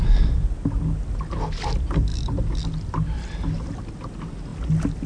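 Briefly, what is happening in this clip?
Wind buffeting the microphone in a heavy, uneven low rumble.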